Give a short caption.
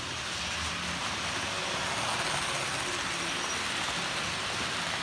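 Model trains, a Jouef Eurostar and a train of Bachmann multifret container wagons, rolling along the layout's track with a steady rushing, rattling noise.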